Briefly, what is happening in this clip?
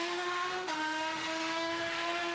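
Porsche 911 GT3 rally car's flat-six engine at full throttle as the car passes and pulls away, the engine note climbing through the gears.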